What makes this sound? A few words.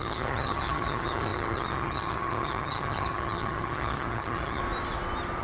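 bird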